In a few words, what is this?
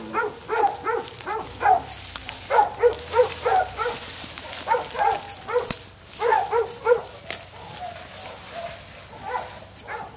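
dog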